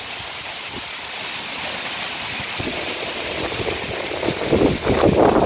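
Strong, gusty wind tossing coconut palm fronds and tree foliage, a steady rushing hiss with low buffeting rumbles of wind on the microphone. A stronger gust swells about four and a half seconds in.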